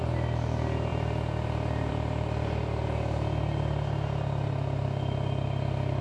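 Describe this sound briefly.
BMW F10 528i running through an aftermarket Fi Exhaust with a catless downpipe and valved cat-back muffler, heard at its quad tailpipes.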